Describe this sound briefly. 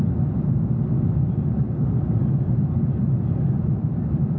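Steady low rumble of jet airliner cabin noise at cruising altitude, heard inside the cabin by a window seat.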